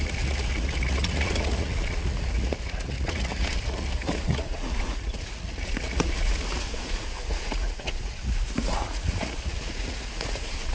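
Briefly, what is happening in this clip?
Wind buffeting the camera's microphone during a mountain-bike ride, with a steady rumble and many small knocks and rattles from the bike on a rough trail.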